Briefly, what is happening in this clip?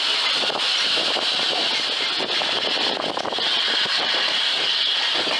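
Railway carriage running behind the steam locomotive Flying Scotsman: a steady hiss and rumble of wheels on rail, with quick rattles and clicks throughout.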